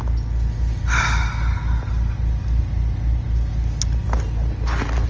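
A steady low engine hum from a neighbour's generator, pulsing slightly. A short breathy gasp comes about a second in, and a few clicks and crunches of ice come near the end.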